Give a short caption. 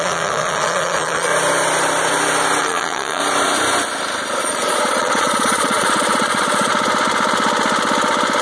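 Predator 212 single-cylinder gas engine running steadily in a repowered Farmall H tractor as it drives slowly.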